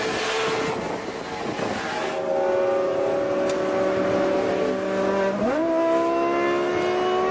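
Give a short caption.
BMW M5 E60's 5.0-litre V10 at full throttle, heard from inside the cabin: the engine note climbs in long runs through the gears and drops back at each upshift.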